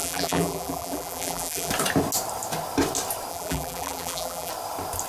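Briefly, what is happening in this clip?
Kitchen knife tapping and knocking on a plastic cutting board while slicing squid, with a few sharper knocks standing out.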